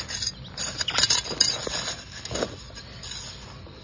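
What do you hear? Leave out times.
Soil being scraped and pressed by hand around a seedling set through black plastic mulch film, with the film crinkling.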